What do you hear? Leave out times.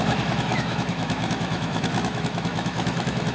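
Turbocharged diesel engine of a John Deere Altered Farm pulling tractor running loud at full throttle, dragging the sled in a steady, slightly wavering drone.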